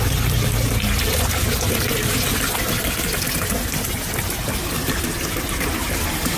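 Water draining down through a street storm-drain grate, a steady splashing trickle with small drips and splashes. The grate has been freshly cleared of leaves, so the water runs freely into the drain.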